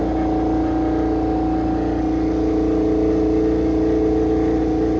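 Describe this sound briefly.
GasGas-liveried KTM RC16 MotoGP bike's V4 racing engine running at a steady warm-up idle, holding an even pitch.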